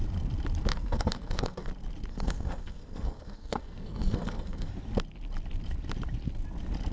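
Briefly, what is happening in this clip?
Hardtail mountain bike rattling and clattering over a rough gravel trail, heard through a camera taped to the handlebars: a constant low rumble with dense, irregular knocks and clicks from the bike and bars. Wind buffets the microphone.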